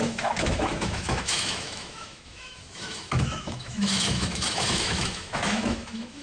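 Macaques scuffling in a chain-link cage: two spells of knocks and rattles on the fencing and platforms, with a few faint short squeaks in the lull between them.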